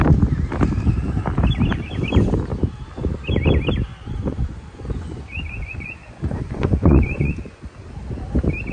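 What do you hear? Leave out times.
Wind buffeting the microphone in gusts.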